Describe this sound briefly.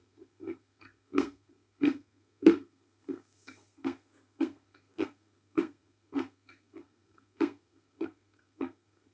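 Dry, dusty lump of 'Jasmin' edible chalk being bitten and chewed.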